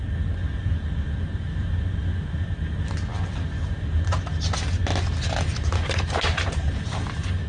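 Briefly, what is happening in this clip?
Pages of a hardcover picture book being turned and handled.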